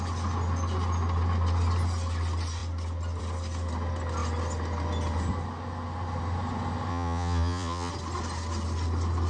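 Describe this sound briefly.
Diesel engines of heavy earthmoving machinery, a crawler dozer and a dump truck, running steadily at work: a low, continuous drone with a noisy mechanical rattle on top that dips briefly a few times.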